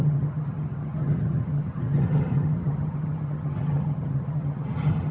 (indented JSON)
{
  "title": "berlin, baumschulenweg: autobahnbrücke - borderline: berlin wall trail, highway bridge",
  "date": "2011-09-24 13:40:00",
  "description": "traffic noise under the bridge\nborderline: september 24, 2011",
  "latitude": "52.46",
  "longitude": "13.46",
  "altitude": "32",
  "timezone": "Europe/Berlin"
}